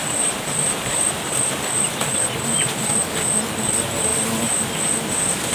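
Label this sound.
insect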